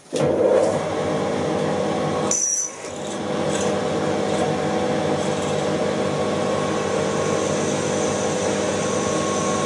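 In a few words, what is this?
milling machine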